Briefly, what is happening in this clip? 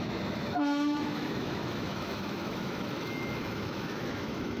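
Indian Railways express train with a locomotive and coaches running past close by: a steady, loud rumble of wheels and coaches.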